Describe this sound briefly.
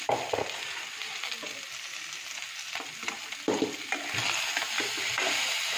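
Pork frying and sizzling in an aluminium pan while a metal spoon stirs it, scraping and knocking against the pan.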